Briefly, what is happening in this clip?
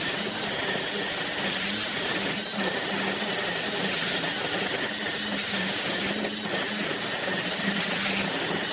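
String trimmer running steadily at high speed, its spinning line cutting through long grass.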